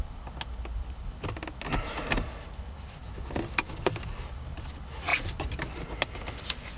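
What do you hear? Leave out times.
Hard plastic shifter-surround trim of a 2004 Honda Civic creaking and clicking irregularly as it is pried up and flexed by hand against its retaining clips, over a low rumble of handling noise.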